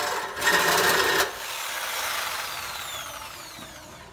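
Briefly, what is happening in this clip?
Cordless reciprocating saw cutting through a steel exhaust pipe, a harsh rasping buzz, to cut out the resonator for a mid-muffler delete.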